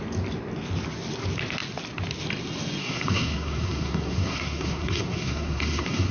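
Dog eating out of a metal bowl: scattered sharp clicks and smacks of mouthfuls, with food and teeth knocking on the bowl.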